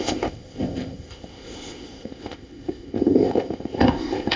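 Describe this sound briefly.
Household handling sounds.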